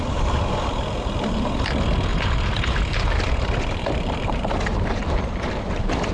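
Trek Domane SL5 carbon road bike rattling as it rides over rough, cracked and patched tarmac: a string of sharp clicks and rattles starting about one and a half seconds in and growing busier, over a steady low rumble of tyres and wind.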